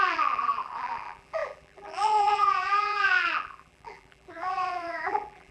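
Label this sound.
baby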